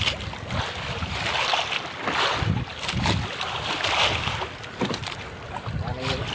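Wind buffeting the microphone in irregular gusts, over sea water washing against a wooden outrigger boat on open water. Faint voices come in near the end.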